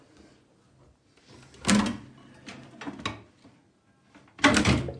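Fold-away pivoting washbasin being swung out of its wall recess, with two loud knocks about three seconds apart and softer rattles between.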